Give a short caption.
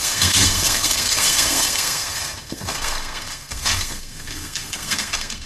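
Sheets of tissue sewing-pattern paper and dotted pattern paper rustling and sliding on a table as they are shifted and smoothed flat by hand.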